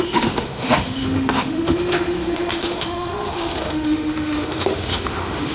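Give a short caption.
Hands handling a cardboard shipping box and the paper-banded product box inside it: scattered light clicks, taps and scrapes of fingers on cardboard.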